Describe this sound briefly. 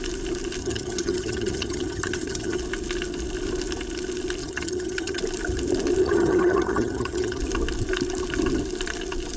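Underwater sound picked up by a submerged camera.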